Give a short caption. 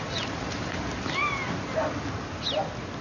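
Outdoor ambience.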